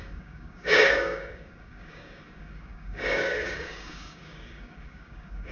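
A man breathing hard through the effort of push-ups: three heavy gasping breaths, the loudest and sharpest about half a second in, another about three seconds in, and a softer one near the end.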